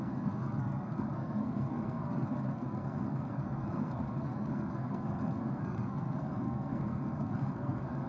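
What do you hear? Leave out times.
Steady low drone inside a jet airliner's cabin at cruise: engine and airflow noise, even throughout with no changes.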